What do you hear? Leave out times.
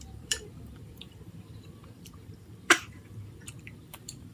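Children eating: quiet chewing and scattered clicks of plastic spoons and forks against plates.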